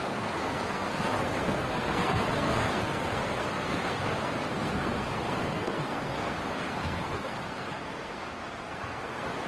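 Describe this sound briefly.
Small waves washing onto a sandy beach.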